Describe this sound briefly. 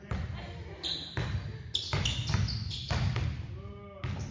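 Several basketballs being dribbled at once on a hard gym floor: a quick, irregular, overlapping run of bounces.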